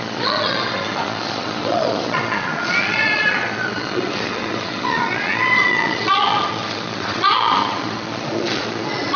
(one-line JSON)
{"title": "Les Sables-d'Olonne, France - Seagulls nest on the church", "date": "2016-06-20 17:12:00", "description": "Ici les goelands ont élu domicile sur l'église.\nPrise de son depuis la rue, quelques passants.\nThere was some seagulls nest above the church, recorded by the street, some peoples.\n/zoom h4n intern xy mic", "latitude": "46.50", "longitude": "-1.79", "altitude": "11", "timezone": "GMT+1"}